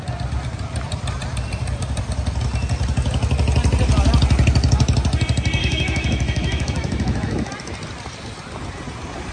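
A motorbike engine running close by on a busy street, its low pulsing rumble growing louder to a peak around the middle and dropping away abruptly about seven and a half seconds in, over the chatter of passers-by.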